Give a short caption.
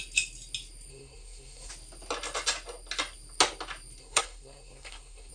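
Scattered light metallic clinks and taps as parts and hardware are handled and test-fitted by hand at a car's cowl and strut towers. They come in a few short clusters.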